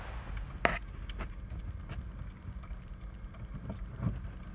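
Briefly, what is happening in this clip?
Car driving, heard from inside the cabin.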